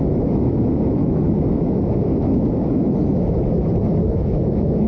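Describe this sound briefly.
Steady wind rush buffeting the microphone on a motorcycle travelling at about 100 km/h, with engine and road noise mixed in underneath.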